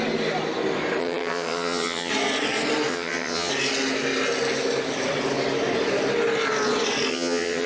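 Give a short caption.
Race car engines running past on the track, a continuous drone with passing cars swelling and falling in pitch several times.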